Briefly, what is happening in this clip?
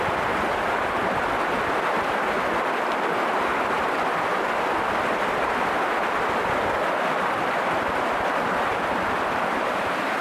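River water rushing over rocks and small rapids, a steady noise.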